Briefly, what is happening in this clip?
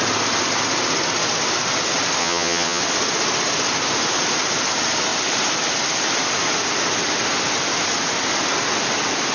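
Row of multi-head computerized embroidery machines running together, a loud, steady, dense mechanical noise.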